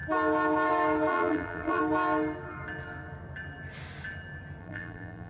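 Diesel locomotive of the CP Holiday Train sounding its multi-note horn: one long blast, then a shorter one. A bell dings steadily about every two thirds of a second over the low rumble of the approaching train.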